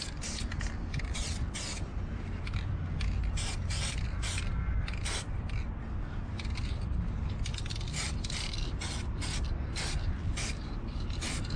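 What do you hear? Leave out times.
Aerosol can of spray paint hissing in many short bursts as a coat is sprayed onto a brake caliper, over a steady low rumble.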